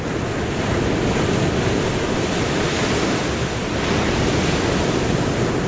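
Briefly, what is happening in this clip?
Ocean surf.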